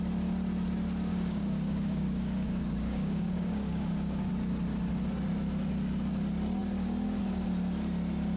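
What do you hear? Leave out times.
Polaris Sportsman ATV's twin-cylinder engine running steadily under way on a dirt trail, its pitch dipping and picking up again a few times in the later part.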